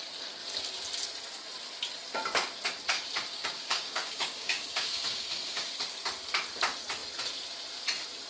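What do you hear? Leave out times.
Egg sizzling in hot oil in a steel wok.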